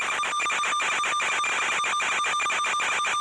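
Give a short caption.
A steady, unvarying high-pitched buzz with a rapid flutter in it, the same level throughout.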